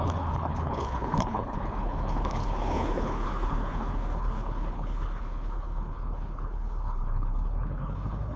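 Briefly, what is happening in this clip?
A Subaru driving, heard from just outside its tailgate: a steady low engine and exhaust note that shifts as the speed changes, under a constant tyre and road noise over rough pavement.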